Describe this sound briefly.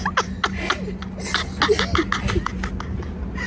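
Women squealing and laughing while swinging.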